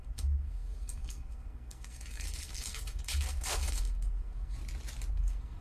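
The foil wrapper of a 2020 Topps Chrome Formula 1 trading-card pack crinkling as it is torn open by hand, loudest about three to three and a half seconds in, after a few light crackles as the pack is picked up.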